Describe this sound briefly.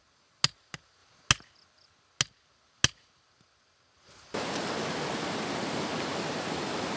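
Hatchet head pounding a wooden stake into the ground.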